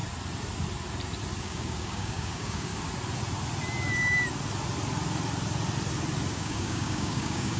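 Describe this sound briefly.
Outdoor background noise.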